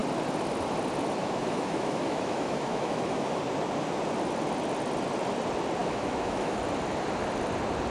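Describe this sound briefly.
Steady rushing of a flowing river current.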